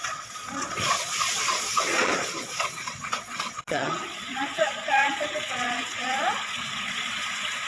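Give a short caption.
Chili sauce sizzling and bubbling in a hot wok as water is poured in, while a metal spatula stirs it, scraping and tapping against the wok.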